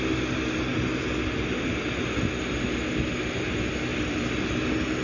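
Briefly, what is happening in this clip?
Glassblowing bench torch burning with a steady rushing roar, over a steady low hum.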